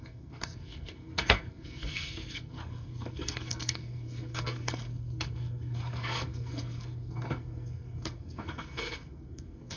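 Gloved hands handling trading cards and plastic card holders: soft rustles and scattered light clicks, with a card slid into a rigid plastic toploader near the end.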